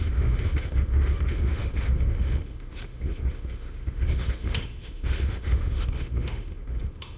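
An Allen key working the two kickstand mounting bolts on an e-bike frame: uneven low rubbing and bumping of hands and tool, with scattered light metal clicks and scrapes, most of them in the second half.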